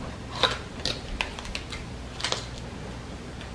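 Small cardboard product boxes and a cosmetic compact being handled: a few scattered light clicks and taps as the highlighter goes back into its box and the next item is picked open.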